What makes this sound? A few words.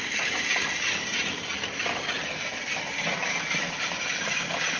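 toy train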